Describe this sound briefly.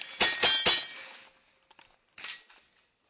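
Revolver shots, each hit ringing off steel targets.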